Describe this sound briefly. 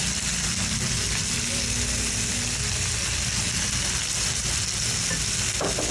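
Garlic shrimp sizzling in a nonstick frying pan, a steady hiss.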